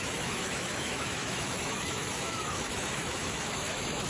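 Water running steadily down a stepped stone cascade, an even rushing of falling water.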